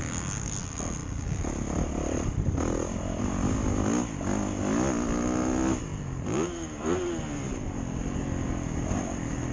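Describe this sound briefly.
Motocross dirt bike engine revving hard and falling back again and again as it is ridden round the track, the pitch sweeping up and dropping with each throttle change and gear shift. A steady rush of noise runs under it.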